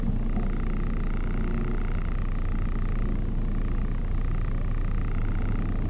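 Steady low rumble of a car idling in stopped traffic, heard from inside the cabin, with a faint wavering higher hum over it.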